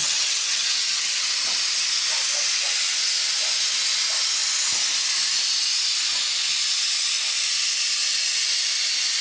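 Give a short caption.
A China Railways JS-class 2-8-2 steam locomotive standing idle, its steam hissing steadily and loudly. A few faint clicks and knocks sound now and then over the hiss.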